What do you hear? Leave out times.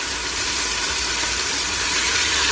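Seasoned oxtail pieces sizzling as they fry in hot oil in a pressure cooker pot, a loud steady sizzle.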